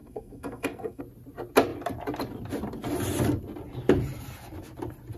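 Plastic floppy-drive cases being handled and shifted while a power plug is fitted: a run of irregular clicks and knocks, with a brief scraping rustle about three seconds in and sharper knocks just before and just after it.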